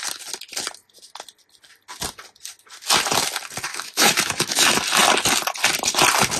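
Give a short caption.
A trading card booster pack being torn open by hand, the wrapper crinkling and tearing in irregular rustles.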